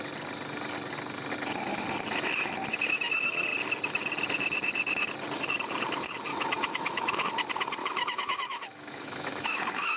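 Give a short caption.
Knife blade squealing against a laminated plastic part spinning in a metal lathe, a high pitched squeal that stops and starts several times as the blade is pressed in and eased off, with the lathe motor running underneath.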